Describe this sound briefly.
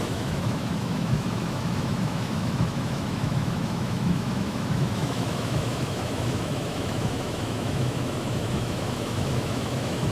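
Heavy rain pouring steadily onto a car's roof and windshield, heard from inside the car as a dense, even wash with a deep low rumble.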